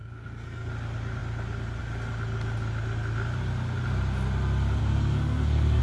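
Dodge Dakota pickup's engine running steadily at low revs as the 4x4 crawls up a slippery dirt hill, growing gradually louder.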